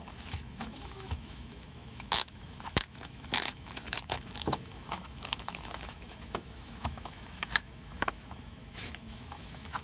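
Cellophane shrink wrap being torn and peeled off a CD case, crinkling with irregular sharp crackles, the loudest about two seconds in.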